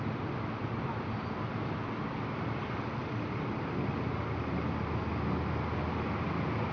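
A city bus driving through floodwater, with water sloshing at its wheels over steady motorbike traffic noise. Its engine hum grows louder about four and a half seconds in as it passes close.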